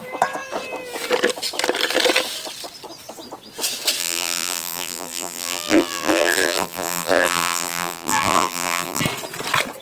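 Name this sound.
chicken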